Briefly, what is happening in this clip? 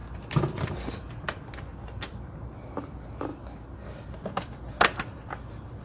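Screws being backed out of a plastic chain cover with a screwdriver: irregular small clicks and taps of metal on plastic.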